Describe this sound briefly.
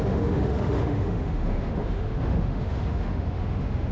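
Boat engine running with a steady low rumble.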